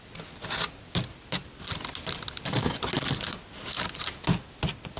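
Irregular rustling, scraping and clicking close to the microphone as cardboard and toy pieces are handled, densest in the middle.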